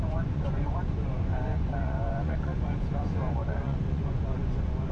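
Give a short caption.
Steady, loud low rumble of airflow and engines heard inside an airliner cockpit in flight on approach.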